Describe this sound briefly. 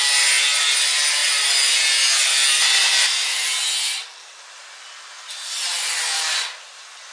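Handheld power tool grinding or abrading a surface in long runs.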